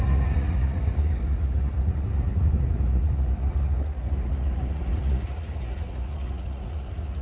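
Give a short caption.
Vehicle rolling slowly along a street.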